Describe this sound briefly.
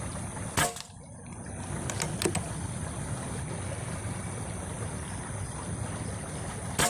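Air rifle firing 4.52 mm slugs.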